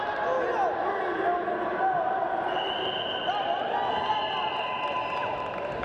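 Raised voices shouting over each other during a wrestling bout, with dull thuds of feet and bodies on the wrestling mat. A steady high tone is held for about three seconds from around the middle.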